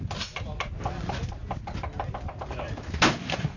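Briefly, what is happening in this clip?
Gunshots.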